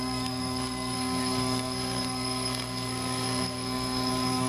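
Cessna 152's four-cylinder Lycoming engine and propeller at climb power, heard through the cockpit intercom as a steady drone: an even hum of several steady tones over a rushing noise.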